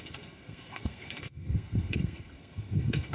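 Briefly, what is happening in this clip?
Bolo knife chopping and trimming thin branches.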